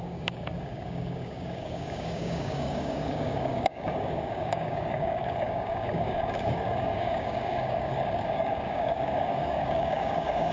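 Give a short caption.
Steady wind and road noise from riding a bicycle through city traffic, picked up by a GoPro mounted on the bike, over the low rumble of vehicle engines.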